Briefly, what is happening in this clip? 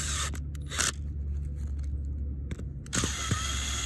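DeWalt cordless drill turning a nut driver in several short runs, tightening the bolts of an irrigation valve bonnet. With the drill set to its lowest torque, the bursts end in the clutch ratcheting as each bolt snugs down.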